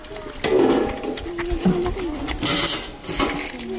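A dove cooing a few low notes, with a short hiss a little under three seconds in.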